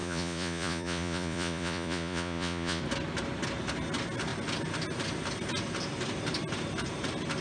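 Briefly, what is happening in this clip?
1943 Arter A3-16 rotary surface grinder running and grinding parts: the 16-inch wheel works the parts on the rotating magnetic chuck under flood coolant, making a steady machine hum with a hiss and fine rapid ticking.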